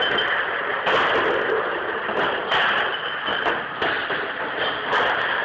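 Plastic beer crates with bottles clattering and knocking as they are handled and stacked: irregular sharp knocks, about one every second or so, over a steady loud noise.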